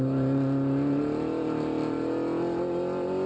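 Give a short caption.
Mini Cooper race car's four-cylinder engine heard from inside the cabin.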